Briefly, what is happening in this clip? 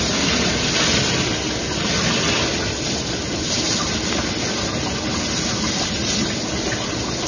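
Water from a garden hose spraying steadily onto a car's windshield, roof and hood, rinsing off a coating of volcanic ash.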